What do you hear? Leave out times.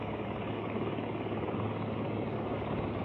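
Helicopter hovering with an underslung load, its rotors and turbine engine making a steady drone with a low hum.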